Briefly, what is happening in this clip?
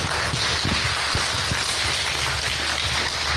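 Audience applauding, starting a moment in and holding steady.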